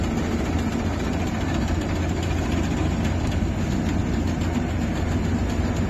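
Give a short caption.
Yanmar AW70GV combine harvester running steadily while cutting rice, heard up close.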